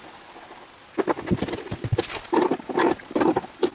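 Irregular metal clinks and taps of hand tools working a brass gas shutoff valve onto a black iron gas pipe fitting. They start about a second in and come several to the second.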